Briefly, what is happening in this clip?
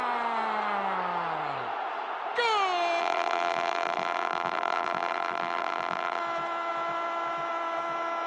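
A Spanish-language TV commentator's drawn-out goal cry over stadium crowd noise.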